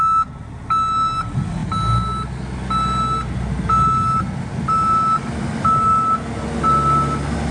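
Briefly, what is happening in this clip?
2007 Caterpillar 735 articulated rock truck's diesel engine running as the truck manoeuvres.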